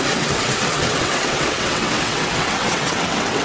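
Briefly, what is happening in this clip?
Märklin gauge 1 tinplate locomotive running on tinplate track: a steady, dense rattle of wheels and motor.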